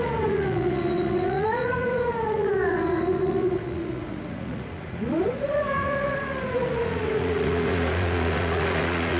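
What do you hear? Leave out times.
Domestic cat yowling at another cat in a face-off: two long, drawn-out yowls, each sliding slowly down in pitch.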